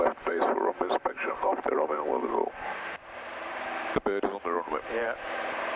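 Air traffic control radio speech, thin and band-limited as heard through a pilot's headset, with a short stretch of radio hiss between transmissions about three seconds in and a click as the next one keys in.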